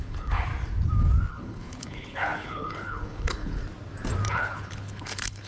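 Wavering, whistle-like animal calls, four or five in a row, over a low steady hum, with a few sharp knocks in the second half.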